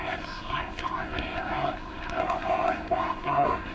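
Voices shouting outdoors: a string of loud shouted calls, several in a row and some drawn out.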